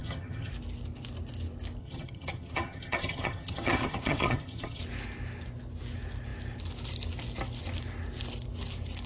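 Gloved fingers working grease around a bicycle bottom bracket bearing cup: soft crackling and rubbing handling noises, bunched together about three to four seconds in, over a steady low hum.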